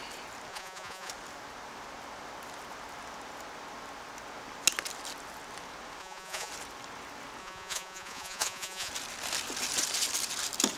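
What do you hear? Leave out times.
Steel bonsai scissors snipping small Lebanon cedar twigs.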